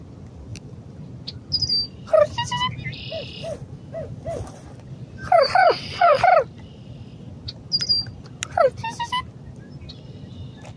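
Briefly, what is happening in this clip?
Birds calling.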